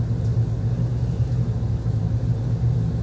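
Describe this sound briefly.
A steady low mechanical hum that holds even throughout, with no clear events in it.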